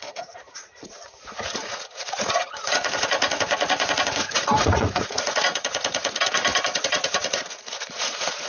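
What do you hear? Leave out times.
Sped-up hand-tool work on a compact tractor.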